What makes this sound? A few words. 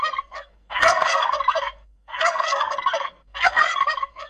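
turkey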